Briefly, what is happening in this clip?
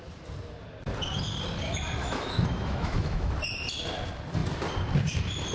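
Ball-game play on a wooden indoor court: running footsteps, sneakers squeaking and a ball thudding, echoing in the hall, with players' voices.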